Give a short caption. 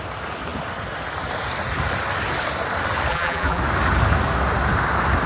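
Steady rushing of a car's tyres through standing floodwater, mixed with rain and wind.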